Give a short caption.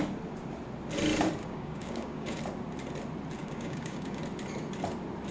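Direct-drive single-needle lockstitch industrial sewing machine stitching fabric.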